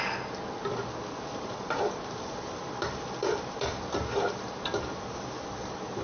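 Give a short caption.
Spatula knocking and scraping against a pot in quick, irregular clicks while stirring chopped garlic and onions, with a faint sizzle of the oil underneath.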